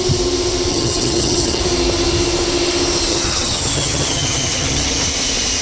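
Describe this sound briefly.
Twin 70 mm twelve-blade electric ducted fans of a large RC airliner model whining at taxi power, the pitch sagging a little.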